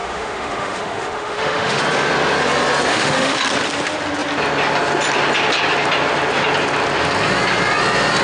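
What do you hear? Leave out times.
Forklift running in a steady industrial machinery din as it sets a shrink-wrapped pallet of boxes onto a baler's feed conveyor, with a few sharp knocks of the load.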